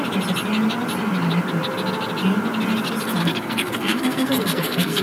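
Quick scratching and clicking, many small scrapes a second, over a faint low tone that wavers in pitch.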